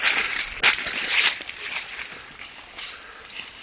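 Footsteps rustling and crunching through dry fallen leaves and brush, busiest in the first second and a half, then quieter.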